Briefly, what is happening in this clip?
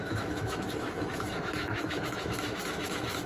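Thick corn-syrup liquid bait mix being stirred by hand in a small container: a faint, steady, fast scratchy stirring.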